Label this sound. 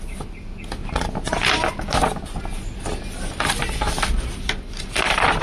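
paper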